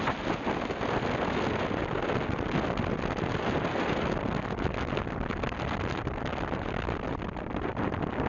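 Steady rush of wind over the microphone mixed with road and engine noise from a moving vehicle.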